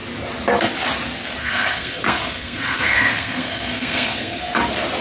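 A spatula stirring cluster beans (gavar) in a nonstick kadhai over a light sizzle. It knocks against the pan a few times, starting about half a second in.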